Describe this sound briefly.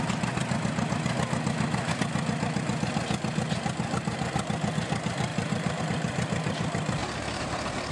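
Antique John Deere two-cylinder tractor engine running with a strong, even pulsing exhaust beat as the tractor drives past.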